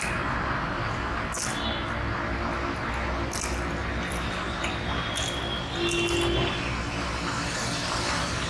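Close-up eating sounds of a person eating rice by hand: wet chewing and lip smacks, with scattered small clicks and soft squishes as fingers mix and scoop rice from a steel plate.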